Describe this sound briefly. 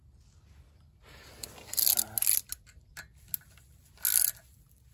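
Front wheel hub being fitted onto the spindle of an old Mercedes-Benz.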